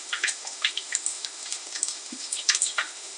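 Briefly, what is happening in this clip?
Battered potato sandwich frying in a shallow pan of hot canola oil.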